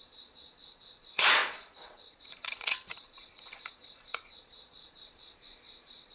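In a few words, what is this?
air rifle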